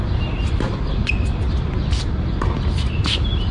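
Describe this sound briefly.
Tennis balls being struck by rackets and bouncing on the court.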